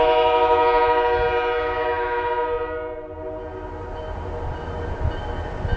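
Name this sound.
train horn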